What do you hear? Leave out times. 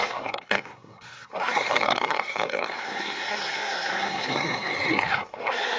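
Axial AX10 radio-controlled crawler's electric motor and geared drivetrain whining under the load of pushing a snow plow.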